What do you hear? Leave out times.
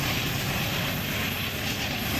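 Loaded coal train led by a GE AC44CW diesel-electric locomotive with a 16-cylinder engine.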